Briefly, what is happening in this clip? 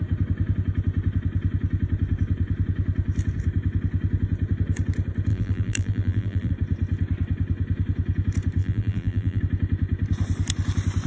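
An engine running steadily at idle, a low rapid even pulsing, with a few faint clicks.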